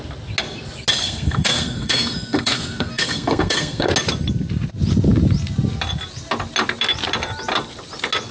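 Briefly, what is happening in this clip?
Steel hammer blows on the seized inner bearing cone of a FAW six-wheeler truck's front wheel spindle, driving off the failed bearing.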